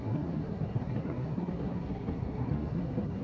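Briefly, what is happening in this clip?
Microlight trike's engine and pusher propeller running steadily in cruise, under a heavy rush of wind on the wing-mounted camera, with a few faint steady engine tones above the noise.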